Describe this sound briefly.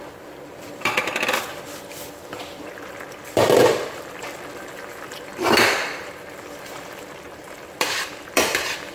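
Metal tongs and a glass pot lid clinking and knocking against a stainless steel pan while chicken and shrimp are turned in a cream sauce: about a dozen separate sharp clinks, irregularly spaced.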